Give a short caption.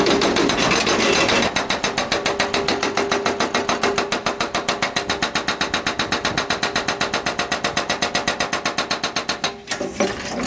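Hydraulic rock breaker on a JCB JS160 tracked excavator hammering rock, with the excavator's diesel engine running beneath.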